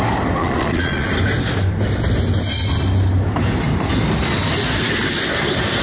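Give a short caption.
Freight train cars rolling past close by, steel wheels on the rails making a steady, loud noise.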